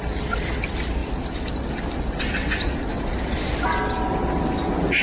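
Spring water running from a spout into a stone basin, with short calls from magpies over it. The loudest is one sharp, high call about five seconds in.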